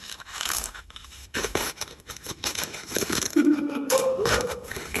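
Paper rustling and crinkling with light clicks as a small handmade paper box is opened and handled and small plastic pieces are set on a table. A short pitched sound, like a voice, comes in about two-thirds of the way through.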